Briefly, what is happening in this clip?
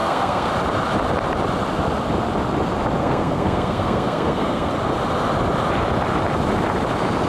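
Ocean surf.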